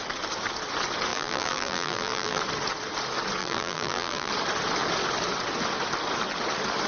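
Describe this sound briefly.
Long, steady applause from a large crowd of parliament members, many hands clapping at once.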